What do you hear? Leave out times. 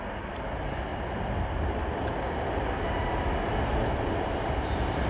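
Metro train running through the station without stopping: a steady rumble that grows louder as the carriages come alongside the platform.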